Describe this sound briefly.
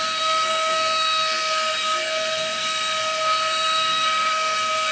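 A steady hum with a faint hiss, like a small motor or appliance running, unchanging throughout; no distinct handling or clamping sounds stand out.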